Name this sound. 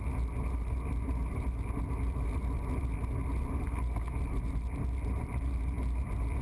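wind noise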